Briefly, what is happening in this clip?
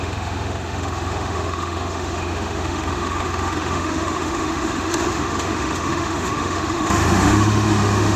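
Diesel farm tractor engine running steadily as it pulls a three-row ridging implement through the soil.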